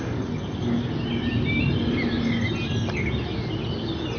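Small birds singing: a series of short, very high, thin notes repeated every second or so, with lower chirps between them.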